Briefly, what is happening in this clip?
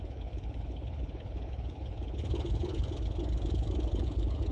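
British Rail Class 26 diesel locomotive 26 008, its Sulzer six-cylinder engine running while working a rake of empty coaching stock.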